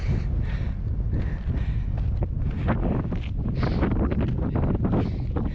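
Wind buffeting the microphone, a loud steady rumble, with irregular short rustles and knocks over it.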